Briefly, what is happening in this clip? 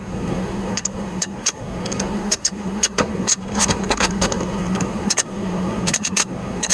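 MIG welding arc on stainless steel sheet crackling in runs of welds that start and stop with short gaps, over a steady low hum.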